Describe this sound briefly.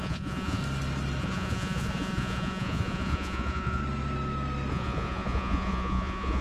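John Deere 60G compact excavator's diesel engine running steadily under load while its hydraulic Baumalight brush mulcher whines. The whine sinks slowly in pitch for most of the time as the mulcher head is loaded down in the brush.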